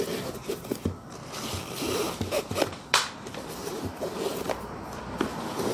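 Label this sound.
hand stitching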